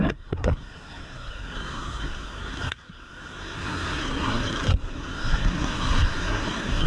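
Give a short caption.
Dirt bike engine running and revving on the move, its pitch rising and falling with the throttle, with knocks and clatter from the bike over a rough trail.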